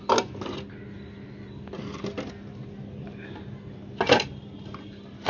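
Sharp knocks and light clatter of the mixer grinder's plastic casing and base plate being handled and set down: four distinct knocks, the loudest about four seconds in, with lighter rattling in between.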